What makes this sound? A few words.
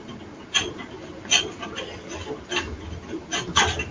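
clicks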